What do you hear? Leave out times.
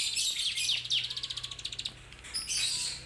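Caged plain prinia (ciblek sawah) singing: bursts of rapid, chattering high notes, the fast-repeated 'keteran'-style phrases, broken by short pauses.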